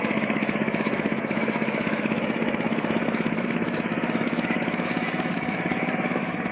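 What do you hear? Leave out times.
Power tiller's engine running steadily under load as its rotavator churns through wet paddy mud.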